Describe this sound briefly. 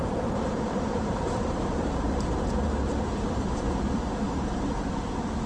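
Car driving at steady speed.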